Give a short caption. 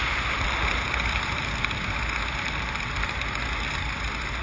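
Freefall wind rushing over a body-worn camera's microphone.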